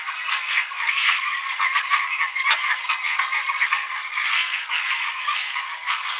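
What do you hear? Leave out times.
Jackdaws calling: a dense, continuous chatter of many short, sharp calls overlapping one another.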